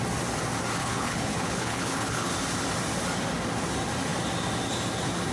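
Mori Seiki ZT1500YB CNC lathe cutting a part, giving a steady mechanical hiss and hum. A faint high whine comes in about halfway through and again near the end.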